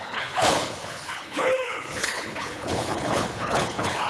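Wrestlers slamming onto a wrestling ring mat: several heavy thuds of bodies hitting the padded boards, the loudest about half a second in, mixed with shouting voices.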